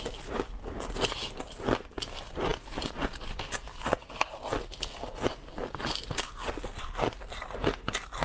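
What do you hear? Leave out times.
Close-miked chewing of crushed ice: a continuous run of crisp, irregular crunches and crackles as mouthfuls of icy granules are bitten and ground between the teeth.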